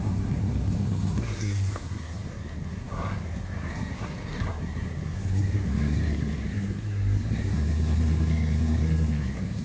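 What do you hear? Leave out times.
GMC pickup truck's engine running under load as it tows a travel trailer slowly.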